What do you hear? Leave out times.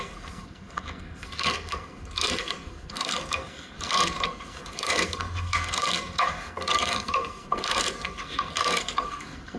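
Hand ratchet wrench clicking in quick runs as the tooth bolts on a stump grinder's cutter wheel are turned.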